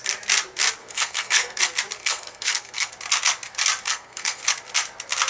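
Alpha 2 3x3 speed cube being turned fast during a speedsolve: a rapid run of plastic clicks and clacks as its layers snap round, about five a second.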